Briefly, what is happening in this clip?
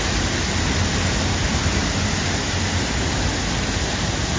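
Steady roar of a large waterfall, an even rushing noise heaviest in the low end.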